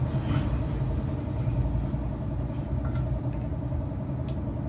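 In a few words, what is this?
vehicle engine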